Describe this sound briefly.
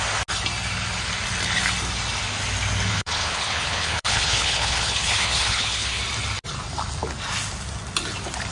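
Pork pieces sizzling as they fry in a wok, with a spatula stirring and scraping against the pan. The sizzle cuts off and restarts abruptly many times, with scattered sharp clicks.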